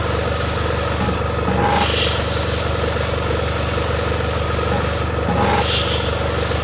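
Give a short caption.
Sparmax Max-3 dual-action airbrush hissing as it sprays fine paint lines, over the steady hum of the oil-less Sparmax ARISM AC66HX compressor.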